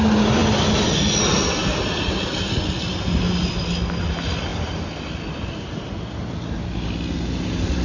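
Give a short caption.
Diesel semi-truck engines running in traffic. First a bobtail tractor unit drives ahead.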